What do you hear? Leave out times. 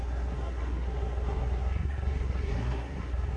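Forklift engine running steadily.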